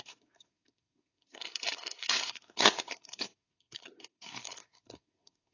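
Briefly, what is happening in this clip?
Foil trading-card packs being torn open and their wrappers crinkled, in three main bursts of crackling with short quiet gaps between.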